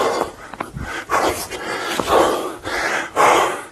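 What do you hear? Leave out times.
A person breathing hard after a strenuous bodyweight exercise.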